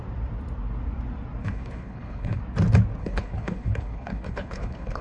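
Keys on a keyring rattling and a key being fitted and worked in a door lock: a run of small, irregular metallic clicks and scrapes, loudest about three seconds in.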